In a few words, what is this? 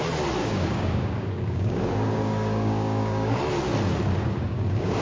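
engine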